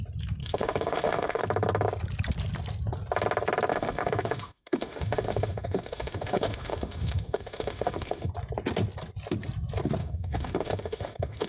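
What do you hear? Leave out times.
Water sloshing and dripping around a small outrigger fishing boat while a wet handline is hauled in hand over hand, with irregular small splashes and drips.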